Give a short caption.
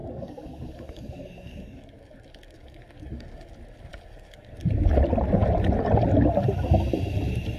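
Scuba regulator breathing heard underwater.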